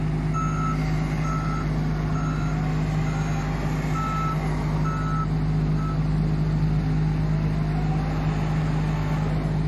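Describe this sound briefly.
Hitachi ZW310 wheel loader's diesel engine running steadily as it works.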